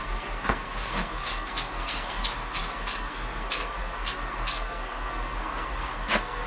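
Aerosol can of red spray paint being shaken, its mixing ball rattling in about a dozen quick clicks at roughly three a second, over a steady low hum.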